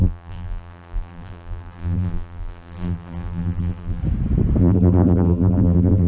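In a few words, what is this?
wind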